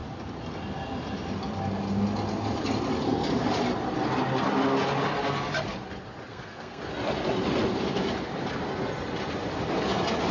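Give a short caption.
Electric street tram passing close by at low speed, its steel wheels running loudly along the street rails.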